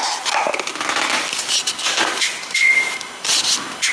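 Wooden matryoshka doll halves being twisted apart, handled and set down on a table: a series of light wooden clicks and knocks, with a brief high squeak near the end.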